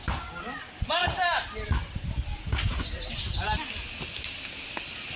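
Children shouting and calling to each other in a barefoot football game, high-pitched cries in short bursts, with several sharp thuds of the ball being kicked.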